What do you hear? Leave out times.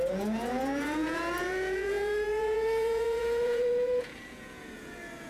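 TFE731-4 turbofan cranked dry by its starter motor.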